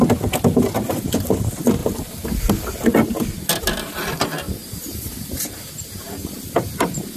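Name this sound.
fishing gear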